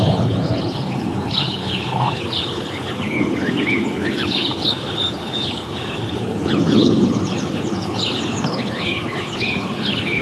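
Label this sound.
birds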